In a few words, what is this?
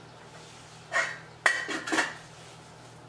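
kitchenware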